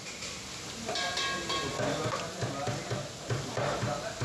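Metal spoon stirring and tossing noodles and vegetables in a large aluminium pan, knocking against the pan about three times a second from about two seconds in.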